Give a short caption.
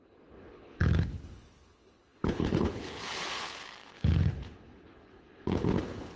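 Fireworks display.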